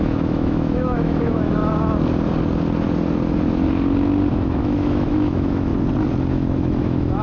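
Dirt bike engine running at a steady pace while riding, heard from the rider's helmet camera with wind noise. Brief snatches of a voice come through about half a second in and near the end.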